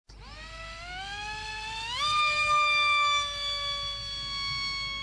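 Small electric RC jet's brushless motor (Don's Wicked 3000 kV) and propeller whining at high pitch: it comes in suddenly, rises, jumps sharply in pitch about one and a half seconds in, then holds a steady high whine that slowly drops in pitch as the jet flies off.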